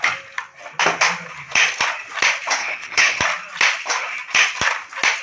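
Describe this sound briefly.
Wooden handloom weaving.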